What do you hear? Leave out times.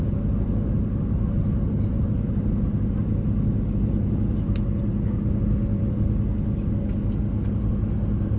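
Passenger train running at speed, heard from inside the carriage.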